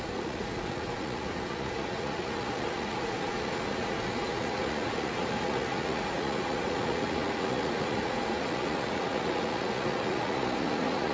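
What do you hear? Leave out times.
Shorts 360's Pratt & Whitney PT6A-65R turboprop engines running at low power, heard from inside the cockpit as a steady rushing noise. It grows a little louder as the propellers come out of feather and speed up.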